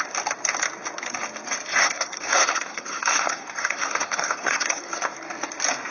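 Foil trading-card pack wrapper being torn open and peeled off the cards, a run of irregular crinkling and crackling rustles.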